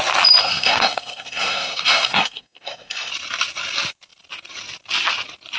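Footsteps crunching through a carpet of dry fallen leaves in an irregular walking rhythm, with one sharp crack about half a second in.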